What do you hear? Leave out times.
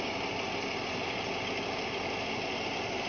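Diesel engine of a VR Class Dr16 locomotive running steadily, slowly growing louder.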